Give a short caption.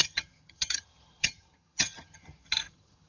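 A claw hammer striking a metal strip laid on an iron cobbler's shoe last, bending it to shape.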